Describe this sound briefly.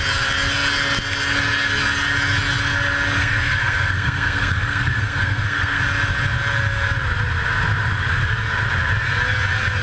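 1981 Arctic Cat El Tigre 6000's 500cc two-stroke engine running hard at high revs under race load, heard up close from the machine. The pitch holds steady for long stretches and dips briefly a few times before climbing back.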